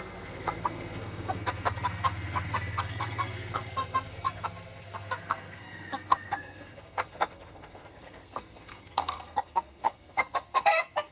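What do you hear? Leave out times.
Chickens clucking in a run of short repeated calls, with a rooster crowing among them, over a low steady hum.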